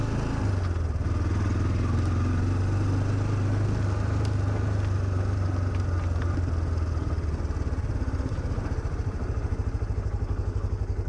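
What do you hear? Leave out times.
Off-road vehicle engine running under changing throttle, its note rising and falling.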